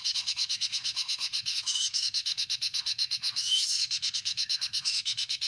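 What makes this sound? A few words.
nestling bird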